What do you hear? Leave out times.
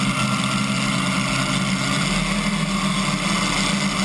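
Supercharged V8 of a pulling tractor with open zoomie headers, idling steadily and loudly.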